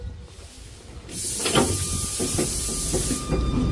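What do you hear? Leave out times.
Sóller electric tram running along its track, heard from an open wooden car.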